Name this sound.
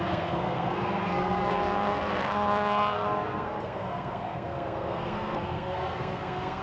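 race car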